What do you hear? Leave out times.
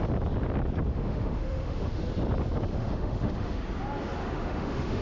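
Wind rushing steadily over the camera microphone of a moving electric bike ridden at speed, a dense low rumble of air with no engine note.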